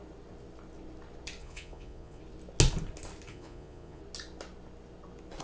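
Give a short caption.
Crab legs being cracked open and eaten: scattered shell cracks and clicks with wet chewing and smacking.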